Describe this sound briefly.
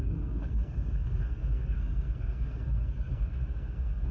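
Cabin noise of a jet airliner rolling along the runway just after landing.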